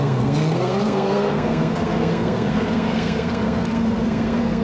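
Engines of several autocross hatchback race cars running hard on a dirt track, their revs rising and falling as they accelerate through the pack, with one engine climbing sharply in pitch in the first second or so.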